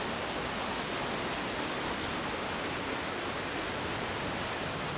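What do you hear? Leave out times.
Waterfall rushing steadily, water cascading over rocks into a gorge: an even, unbroken noise of falling water.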